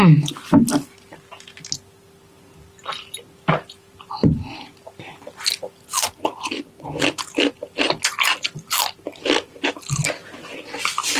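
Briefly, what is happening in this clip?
Close-miked chewing of braised pig's trotters: a steady run of wet smacking and crunching bites.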